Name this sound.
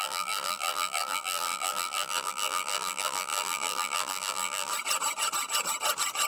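handsaw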